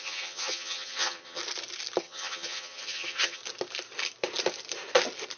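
Small clear plastic bag crinkling with irregular sharp crackles as fingers pick and pull at it to get a pin out.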